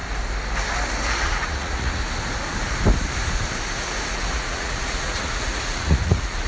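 Gusty hurricane wind rushing across the microphone, with low buffeting thumps as gusts hit it about three seconds in and twice near the end.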